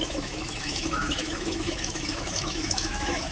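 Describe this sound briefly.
Steady running, trickling water of a home aquarium.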